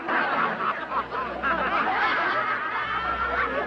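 A crowd of men and women laughing together, many voices overlapping, heard on an old black-and-white film's soundtrack.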